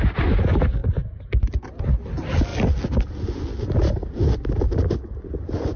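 BMX bike rolling over concrete, with wind buffeting the microphone in uneven gusts and scattered knocks and scrapes from the bike and tyres.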